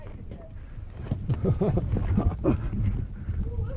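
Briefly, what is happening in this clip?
Boots and hands scrambling over loose talus rock: irregular clinks and knocks of stones shifting underfoot, over a low rumble of wind on the microphone.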